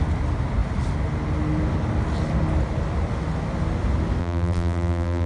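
Steady road traffic noise: a low rumble of vehicles with a faint engine hum that comes and goes.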